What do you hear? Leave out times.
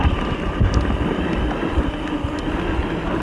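Mountain bike descending a dirt trail, heard from a camera mounted on the rider or bike: wind rushing over the microphone, tyres on dirt and rock, and the bike knocking and rattling over bumps.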